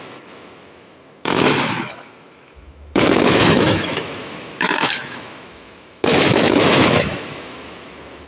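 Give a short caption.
Fireworks going off.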